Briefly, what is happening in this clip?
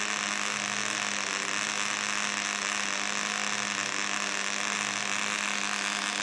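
PAW 55 model diesel engine, a tiny single-cylinder two-stroke, running steadily at high speed with its propeller spinning, a constant high-pitched buzz.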